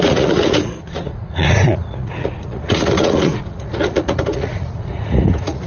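Metal mail-slot flap rattling and clattering in three short bursts as letters are pushed in through the slot and a cat's paw shoves them back out.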